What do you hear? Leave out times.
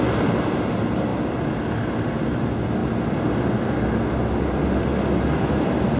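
Ocean waves and surf.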